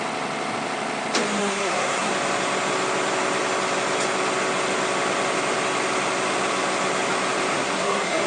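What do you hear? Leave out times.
A vehicle engine idling steadily.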